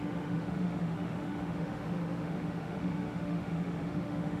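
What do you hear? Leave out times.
Shinkansen 500 series air-conditioning equipment running while the train stands at a station: a steady hum of sustained tones over an even hiss, which the uploader hears as a B-flat and D chord with a low bubbling and a TV-static-like noise.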